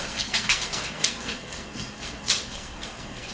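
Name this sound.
clicks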